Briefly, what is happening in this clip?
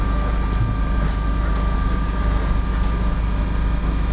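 Standing ЭП3Д electric train giving off a loud, steady low rumble with a steady high whine over it from its running on-board equipment.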